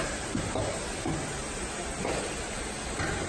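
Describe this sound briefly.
Case labeling machine and its belt conveyor running: a steady machine hiss with about ten sharp clacks at uneven intervals as its mechanisms actuate.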